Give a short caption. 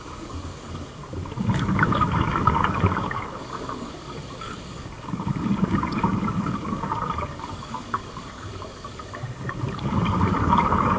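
A scuba diver breathing through a regulator underwater.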